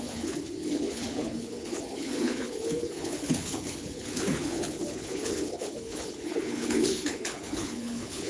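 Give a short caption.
Caged double-crested pigeons cooing, with short low coos repeating over and over.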